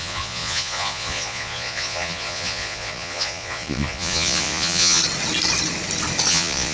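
Wet mud and water sloshing and splashing as a pair of bullocks drag a wooden leveling board through a flooded paddy field, with hooves and feet squelching. There is a short low thump about three and a half seconds in, and crisper splashes after it.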